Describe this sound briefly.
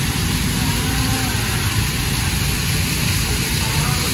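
Decorative water fountain jets splashing into their pool: a steady rushing hiss of falling water, with faint voices in the background.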